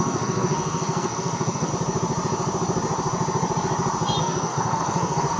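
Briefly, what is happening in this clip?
Honda motor scooter's engine idling steadily with an even, fast low pulse while the bike stands still.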